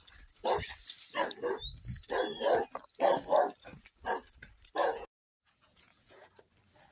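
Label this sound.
dog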